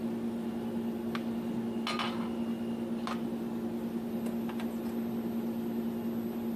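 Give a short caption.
A steady low hum from a running kitchen appliance, with a few light clinks and taps of utensils on a plate over it.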